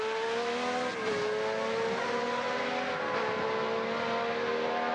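Historic Formula 1 car's engine accelerating hard away out of a corner. The revs climb, drop sharply at an upshift about a second in, then climb steadily again through the next gear.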